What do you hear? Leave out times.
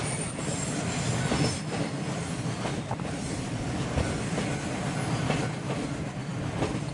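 Container wagons of a long freight train rolling past on a curve: steel wheels on rail making a steady rumble with clacks, and thin high flange squeal from the curve. The level swells and eases as the wagons go by.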